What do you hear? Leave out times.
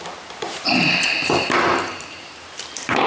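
Metal hand tools (pliers) clattering down onto a tabletop.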